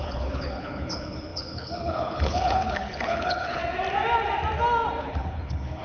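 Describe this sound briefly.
Basketball game on an indoor hardwood court: the ball bouncing and players' voices calling out, echoing in a large gymnasium hall.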